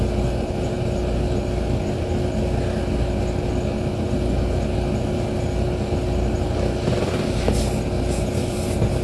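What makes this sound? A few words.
hum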